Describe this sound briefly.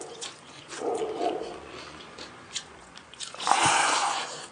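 Eating sounds close to the microphone.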